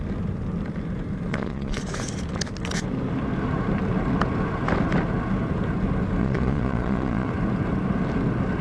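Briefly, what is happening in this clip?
Bicycle riding heard from a bike-mounted camera: tyres rolling over gravel and asphalt.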